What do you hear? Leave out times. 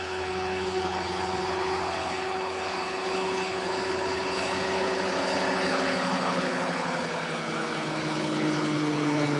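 Powered parachute's engine and caged pusher propeller running steadily in flight, a continuous droning buzz.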